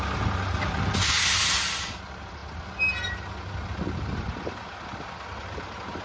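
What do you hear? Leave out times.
Diesel engine of an International 2574 dump truck running as the truck pulls up.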